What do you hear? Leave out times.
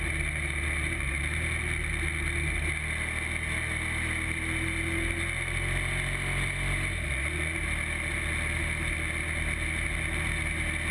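Motorcycle engine running at road speed with wind rushing past the onboard camera.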